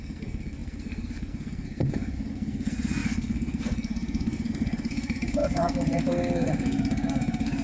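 Small boat outboard motor running slowly, with an even pulsing rumble that grows gradually louder as a lancha passes close by. A single sharp knock about one and a half seconds in.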